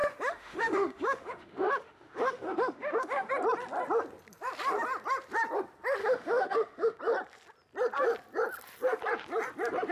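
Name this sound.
dog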